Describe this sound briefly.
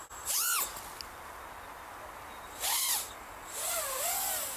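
Emax Hawk Apex 3.5-inch FPV quad's four brushless motors (Emax ECO II 2004, 3000KV) and propellers.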